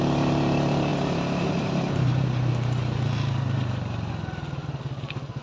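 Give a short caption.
Motorcycle engine running at a steady cruising speed.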